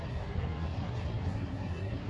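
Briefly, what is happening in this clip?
Florida East Coast Railway freight train's cars (autoracks, double-stack containers and trailers) rolling across a steel girder bridge: a steady low rumble of wheels on rail.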